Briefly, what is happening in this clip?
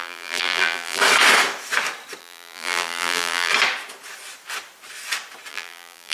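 Thin wooden strips being slid across a plywood workbench and pushed edge to edge, a run of irregular rubbing scrapes with a few sharp wooden clacks.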